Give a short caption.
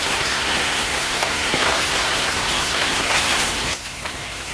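Steady rain falling on a wet concrete yard and into puddles, drops pattering on the water.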